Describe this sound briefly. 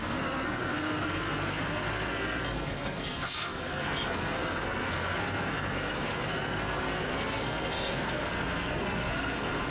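Bus engine running steadily, heard from inside the passenger cabin, with a continuous low drone.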